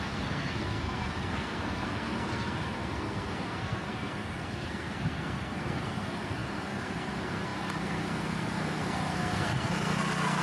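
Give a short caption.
Airbus A321neo's twin turbofan engines at takeoff thrust.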